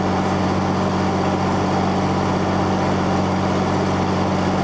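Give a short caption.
Older Fendt tractor's diesel engine running at a steady speed while the tractor drives along, heard close to its upright exhaust stack on the bonnet. The deep, even note holds without any change in revs.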